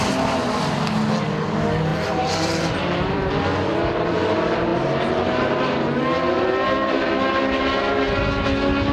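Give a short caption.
A pack of compact dirt-track stock cars racing around the oval, several engines overlapping and revving up and down in pitch as they run through the turns and down the straights.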